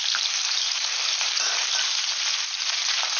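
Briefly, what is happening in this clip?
Chopped onion frying in hot mustard oil in an iron kadai: a loud, steady sizzle with scattered crackling pops.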